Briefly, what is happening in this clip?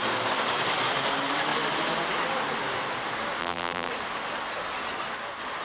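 Busy city street traffic: double-decker buses and cars driving past, a steady wash of engine and tyre noise.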